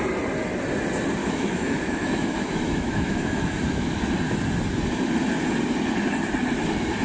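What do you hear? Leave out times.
Intercity passenger train running through the station at about 100 km/h without stopping.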